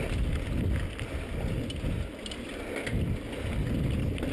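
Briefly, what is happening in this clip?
Wind buffeting the microphone of a mountain biker's camera while rolling down a dirt singletrack, with the mountain bike rattling and knocking over bumps now and then.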